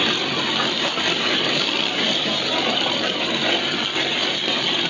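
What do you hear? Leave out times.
Motorcycle engine running.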